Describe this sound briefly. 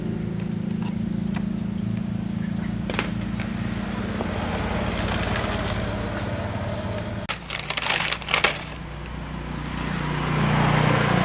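A motorcycle engine running.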